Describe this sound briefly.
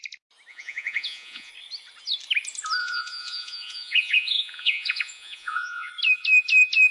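Songbirds chirping and singing in quick, repeated short phrases.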